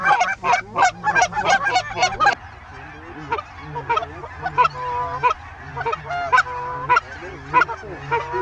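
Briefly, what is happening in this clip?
A large flock of snow geese calling, many high yelping calls overlapping.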